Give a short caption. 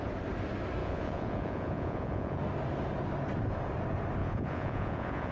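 Strong offshore wind buffeting the microphone, a steady low rumble over the wash of breaking surf.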